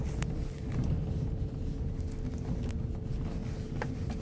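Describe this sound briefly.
A vehicle driving, heard from inside the cab: a steady low rumble with a faint steady hum and a few light ticks.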